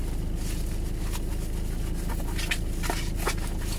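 Plastic packaging crinkling and rustling in the hands as a parcel is unwrapped, with a cluster of sharp crackles between about two and three and a half seconds in, over a steady low hum.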